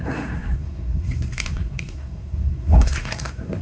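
Close-miked biting and chewing of a hard-frozen red bean and taro ice cream bar, with clusters of sharp crunches about a second in and again around three seconds in.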